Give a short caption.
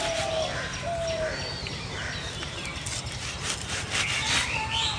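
Outdoor ambience of small birds giving short repeated chirps in little groups.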